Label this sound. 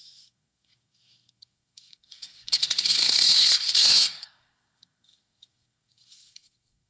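impact driver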